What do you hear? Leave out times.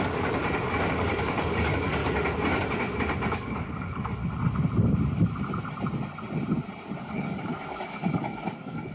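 Express passenger train (Green Line Express) passing through at high speed: a loud, steady rush and rattle of coach wheels on the rails.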